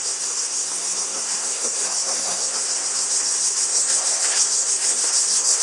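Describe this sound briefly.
Cicadas chirring in a continuous high, finely pulsing chorus that slowly grows a little louder.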